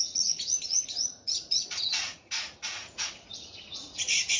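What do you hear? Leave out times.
Caged orange-headed thrush singing vigorously and almost without stopping: fast, varied runs of high whistles, trills and clipped chattering notes, broken by a few short pauses.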